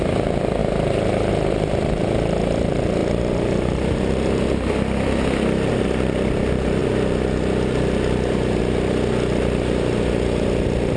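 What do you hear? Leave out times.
Go-kart engine running hard close to the camera, its pitch rising and falling again and again as the throttle opens on the straights and eases for the corners.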